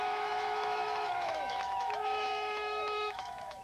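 Brass instruments holding long, steady notes in chords, several pitches at once, with notes changing in overlapping steps and bending down as they end.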